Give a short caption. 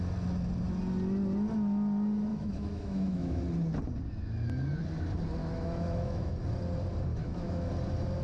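Race-tuned Vauxhall 2.3-litre XE four-cylinder engine on individual throttle bodies, heard from inside a Toyota Starlet KP61 being driven hard on track. The engine note repeatedly climbs through the revs and drops sharply at the gear changes.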